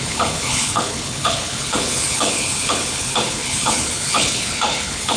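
Excavator's diesel engine running with a steady low rumble, under a regular series of sharp ticks, about two a second, that stop shortly before the end.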